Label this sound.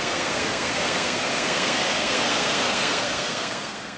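ocean surf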